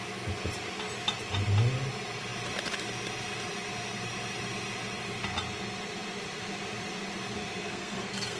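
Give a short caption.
A few light metallic clinks and taps from stainless steel kitchenware (tea-infuser baskets and a steel pot lid), spread out over a steady hiss.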